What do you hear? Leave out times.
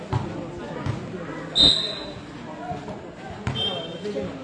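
Basketball being dribbled on a concrete court.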